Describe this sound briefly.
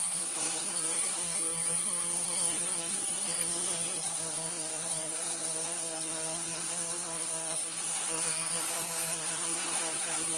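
DJI S900 hexacopter's six motors and propellers humming steadily as it hovers low, heard from the aircraft's own camera.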